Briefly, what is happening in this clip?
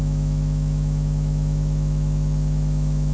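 Steady low electrical hum with a faint hiss, unchanging throughout, with no other sound: the noise of a silent film's transfer.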